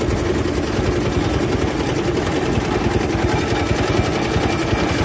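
Motor-driven sugarcane juice machine running steadily, its gears and steel rollers turning with a rapid, even mechanical beat.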